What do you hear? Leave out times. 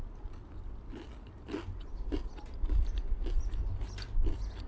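Close-up eating: crisp crunching bites and chewing of fried pita chips.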